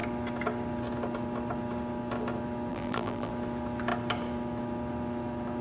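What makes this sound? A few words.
brake pad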